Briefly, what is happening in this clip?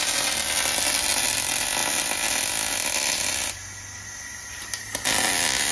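MIG welder arc crackling as it welds a steel subframe, in two long runs.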